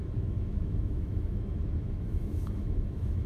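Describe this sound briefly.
Steady low background rumble.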